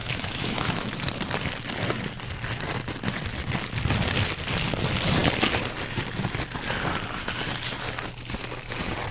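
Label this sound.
wrapping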